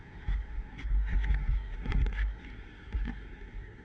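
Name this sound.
snowmobile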